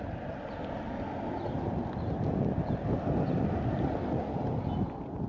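Wind buffeting the microphone of a camera riding on a moving bicycle: a steady low rumble of wind noise that grows a little louder midway.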